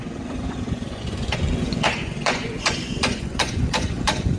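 A low engine hum, with a run of sharp, evenly spaced knocks starting about two seconds in, about three a second, like hammering.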